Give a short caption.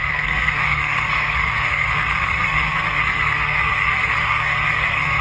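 2008 Yamaha R1's inline-four engine running at road speed under a heavy rush of wind noise.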